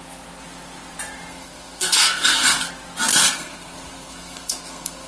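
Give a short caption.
Kitchenware being handled: a sharp clack.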